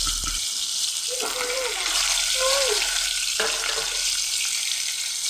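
Pieces of fish sizzling steadily as they fry in hot oil in a kadai.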